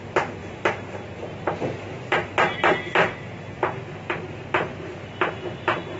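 Chalk writing on a blackboard: faint, short taps and scratches of the chalk stick, about two a second at an uneven pace.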